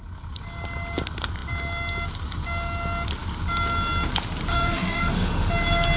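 Car's reversing warning beep sounding about once a second, each beep about half a second long, while the car backs into a parking space, over low engine and road rumble.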